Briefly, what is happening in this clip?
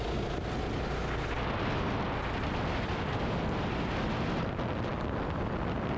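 Go-kart engine running at speed, heard under heavy wind buffeting on the camera microphone.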